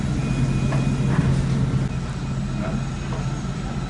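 A steady low mechanical hum that eases slightly about halfway through.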